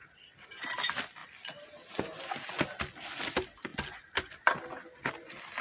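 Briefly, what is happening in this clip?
Hand scraping, pressing and crunching dry, stony garden soil while sowing seeds: an irregular run of small clicks, scrapes and gritty rustles.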